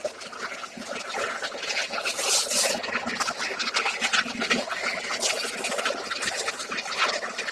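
Johnson horizontal band saw cutting through a steel plate: the blade running steadily in the cut, a continuous scratchy hiss dotted with many small irregular ticks.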